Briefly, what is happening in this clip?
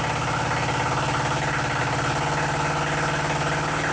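1971 Honda CB350's air-cooled parallel-twin engine running unevenly.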